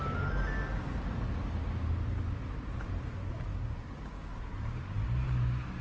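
A car's engine running close by, a steady low hum that swells a little about four and a half seconds in.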